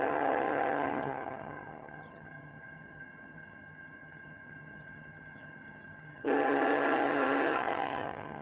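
Diesel freight locomotive air horn sounding twice: a chord held from the start and cut off suddenly just before a second in, then another loud blast about six seconds in that lasts about a second and a half. In between, the rumble of a passing freight train, with a faint steady high tone under everything.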